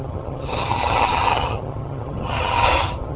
Sound effects > Objects / House appliances
CMPTKey-Blue Snowball Microphone Logitech M185 Mouse, Sliding Nicholas Judy TDC
A Logitech M185 computer mouse sliding.
logitech-m185, computer, foley, logitech, Blue-Snowball, Blue-brand, mouse, slide